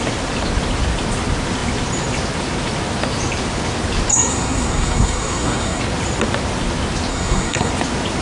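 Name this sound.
bird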